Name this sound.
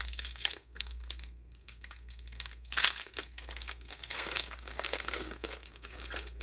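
foil wrapper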